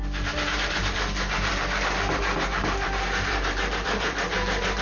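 Sanding sponge rubbed quickly back and forth by hand along the cut edge of a round hole in a wooden board, about five strokes a second, starting just under half a second in.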